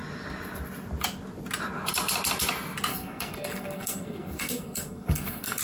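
Keys being typed on an RK G68 mechanical keyboard: scattered keystroke clicks, with two quick runs of typing, one about two seconds in and one near the end.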